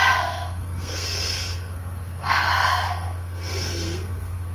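A woman breathing audibly in time with chair-pose movements: two full breath cycles, each a louder exhale as she sinks low, followed by a softer, higher-sounding inhale as she lifts. The exhales fall at the very start and about three seconds in.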